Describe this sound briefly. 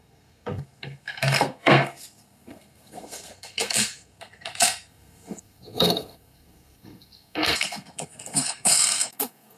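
Steel bolts clicking and plywood fence parts knocking and scraping as they are handled and fitted together by hand: a string of irregular sharp clicks and short scrapes.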